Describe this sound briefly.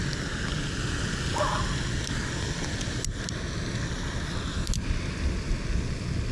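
Wind buffeting the microphone.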